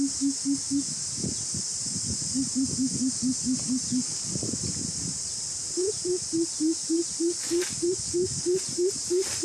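Coucal calling: runs of deep, evenly spaced hoots, about four a second, the run from about six seconds in pitched a little higher. A steady high insect drone runs underneath.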